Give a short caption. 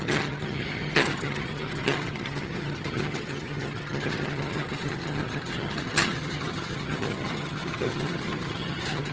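Steady low rattling rumble of movement across a hard store floor, with scattered sharp clicks and knocks from handling a phone while walking.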